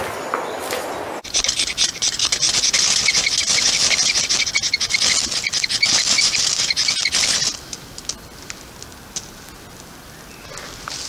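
Ferrocerium rod (fire steel) being struck with a steel striker: quick repeated rasping scrapes, showering sparks onto tinder to light a fire. The scraping starts about one and a half seconds in and stops about seven and a half seconds in, followed by a few faint ticks.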